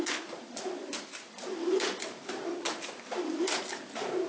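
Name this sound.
plastic bag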